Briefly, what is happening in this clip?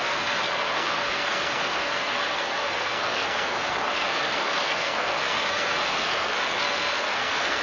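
Model airplane's motor and propeller running at a constant pitch, picked up by a camera on the airframe, under loud, steady rushing wind noise.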